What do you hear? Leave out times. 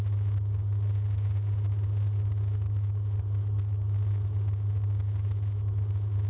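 Loud, steady cabin drone of a DHC-8-Q400's turboprop engines and six-bladed propellers in flight, heard from a seat beside the engine: a deep, even hum from the propellers over a duller airflow rush.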